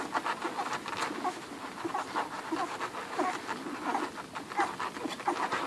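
A litter of young Irish red and white setter puppies suckling, with many short, overlapping squeaks and grunts and soft sucking clicks.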